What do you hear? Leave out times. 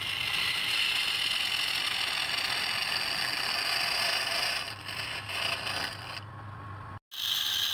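Wood being cut on a lathe: a steady hissing scrape of the tool against the spinning wood, broken off by short gaps several times.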